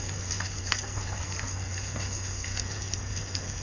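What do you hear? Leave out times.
Underwater reef crackle from snapping shrimp: a steady fizz of many small scattered clicks, with a steady low hum beneath it.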